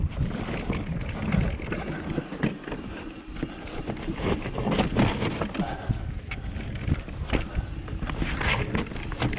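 Mountain bike riding down a dirt forest trail: tyres rolling over packed dirt, with frequent clicks and knocks as the bike's chain and frame rattle over bumps.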